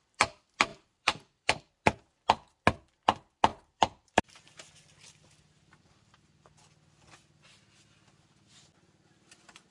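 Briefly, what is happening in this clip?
A hammer driving a fence post into the ground at the foot of a bamboo fence.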